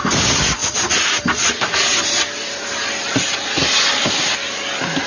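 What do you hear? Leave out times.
Steady loud hiss.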